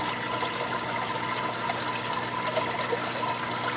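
Water running steadily in a reef aquarium sump, with a steady hum beneath it.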